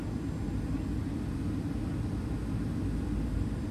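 Steady low roar of a Boeing 737-900's twin CFM56-7B jet engines, heard inside the passenger cabin.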